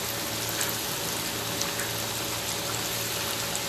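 Batter-coated chicken strips deep-frying in hot oil in a wok: a steady bubbling sizzle with scattered small crackles.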